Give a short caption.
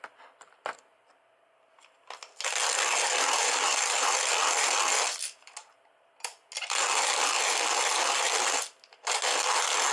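Kalita hand coffee mill grinding coffee beans as its crank is turned.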